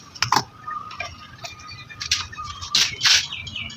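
A few light clicks and taps from a soldering iron, solder spool and wire being handled against a power-amplifier board during soldering, the loudest about half a second in and two close together near the end.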